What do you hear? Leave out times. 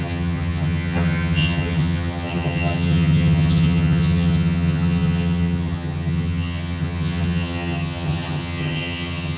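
Street sound around a stationary car.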